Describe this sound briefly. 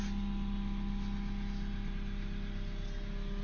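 Cat CW34 pneumatic-tyre roller's diesel engine idling steadily at about 1000 rpm, heard from inside the cab, with an even, unchanging hum.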